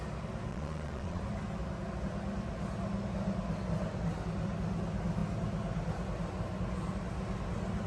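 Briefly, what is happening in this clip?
An engine running steadily, an even low rumble with no change in speed.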